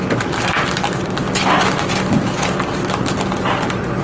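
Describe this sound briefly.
Foil-wrapped hockey card packs crinkling and rustling as they are shuffled and sorted between the hands, with a few sharp clicks.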